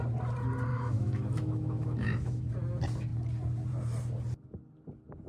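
Hens clucking and murmuring over a steady low hum. About four and a half seconds in the sound cuts off abruptly, leaving only faint clicks and knocks.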